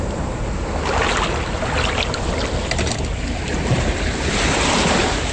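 Small waves breaking and washing up the shore in a soft, swelling hiss, with wind rumbling on the microphone.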